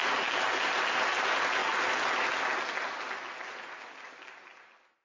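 Audience applauding: steady clapping that fades away over the last two seconds and then stops.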